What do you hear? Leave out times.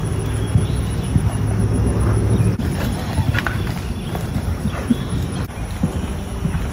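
Horses' hooves thudding on the soft dirt footing of a covered riding arena as several horses are ridden around the ring, with faint distant voices.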